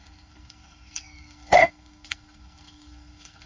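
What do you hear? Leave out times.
Metal hand tool clinking against the aluminium rails and carriage plates of a CNC router frame during assembly.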